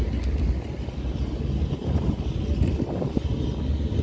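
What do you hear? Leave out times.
Wind buffeting the microphone over the rumble of a pickup truck driving on a dirt road, heard from the open truck bed: a steady low rushing noise.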